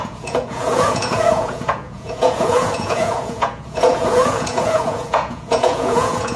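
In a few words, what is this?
generator pull-starter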